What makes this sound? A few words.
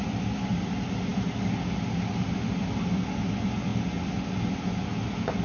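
mechanical hum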